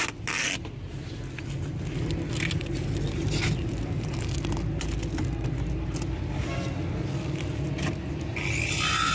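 Two short loud rubbing scrapes as a cloth presses yellow plastering tape down onto the plywood shuttering joint, then a steady low rumble with a few faint clicks.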